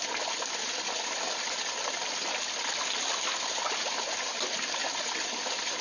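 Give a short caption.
Water pouring into a koi pond, a steady rushing splash.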